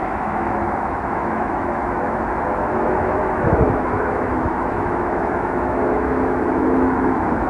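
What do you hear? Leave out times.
Steady low, engine-like background rumble with drifting tones.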